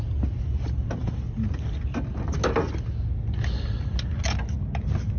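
Scattered metallic clicks and clatter of a socket ratchet and hand tools being worked on fasteners, with a couple of louder knocks about two and a half and four and a half seconds in, over a steady low rumble.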